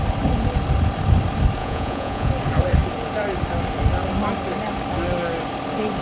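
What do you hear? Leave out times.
A mobile crane's engine running steadily, with a constant hum.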